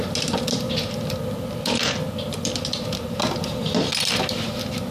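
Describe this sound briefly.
Plastic Lego Technic beams, pins and plates being handled and pressed together, giving irregular sharp clicks and small knocks.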